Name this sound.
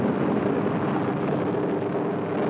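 aircraft engine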